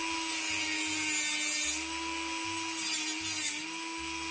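Dremel rotary tool running at a steady high whine while it trims the ends of reed stems, with hissing bursts of cutting about a third of a second in and again near three seconds.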